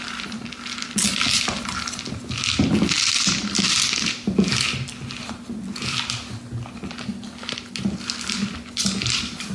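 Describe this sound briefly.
Bob-A-Lot plastic dog feeder being knocked and rocked about on a hardwood floor, with dry kibble rattling and scraping inside it in many irregular short bursts and low knocks from the feeder's base.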